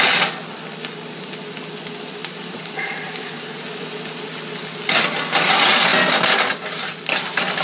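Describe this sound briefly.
Canned tuna sizzling in a cast iron skillet while a utensil stirs and scrapes it against the pan in quick, clattering strokes.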